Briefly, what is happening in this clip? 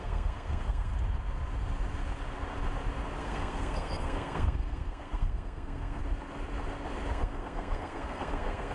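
Loud, continuous rumble and clatter of heavy earthmoving machinery running.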